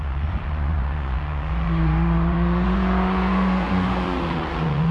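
A 2017 Subaru BRZ's flat-four running through an Invidia N1 catback exhaust as the car drives past. The exhaust note grows louder as it approaches, and its pitch drops as it passes, about four seconds in.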